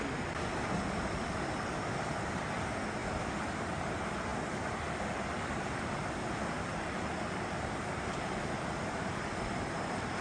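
Steady outdoor background noise: an even rushing wash with no distinct events, and a faint thin high-pitched tone held steadily on top.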